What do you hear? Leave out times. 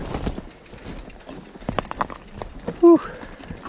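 Loaded bikepacking bike pushed up a rocky trail: irregular rattles and knocks from the bike and its bags, with footsteps on gravel and dirt.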